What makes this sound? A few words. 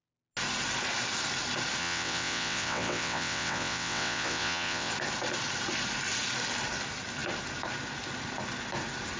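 frying food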